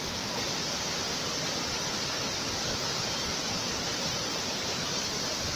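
Waterfall pouring over rocks into a churning pool: a steady, loud rush of water.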